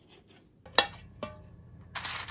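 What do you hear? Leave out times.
Tea pouring from a teapot into a mug.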